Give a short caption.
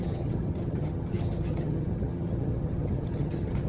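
A loud, steady low hum throughout, with light scrapes and taps of a wooden stick stirring in a paper cup.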